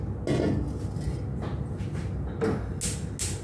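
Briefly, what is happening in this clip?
Metal tongs clanking and clinking against a stainless-steel bowl and frying pan as pieces of marinated chicken are moved across.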